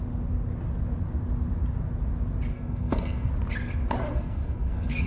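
Tennis ball pops on a hard court: sharp, short racket hits and bounces, the first about halfway through and then roughly one a second. Under them is a steady low hum and outdoor background noise.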